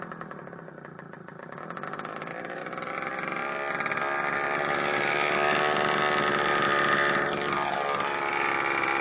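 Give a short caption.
Krasnyj Oktiabr 48 cc two-stroke moped engine on a motorized bicycle running, its pitch rising and falling repeatedly as it revs and moves.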